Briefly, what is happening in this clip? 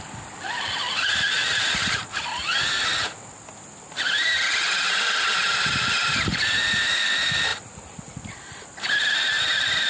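HPI Crawler King RC crawler's electric motor and gearbox whining under throttle. The high-pitched whine rises and falls in pitch and cuts out several times when the throttle is let off.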